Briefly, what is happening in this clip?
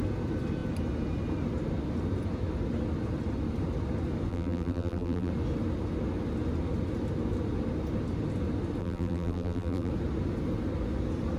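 Steady low cabin drone of an Airbus A320-216 descending: its CFM56 engines and the rushing airflow, heard from inside the cabin at a window seat over the wing.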